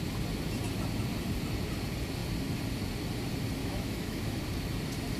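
Steady in-flight cabin noise of an Airbus A320neo with CFM LEAP-1A engines: an even rush of engine and airflow noise, heaviest in the low end.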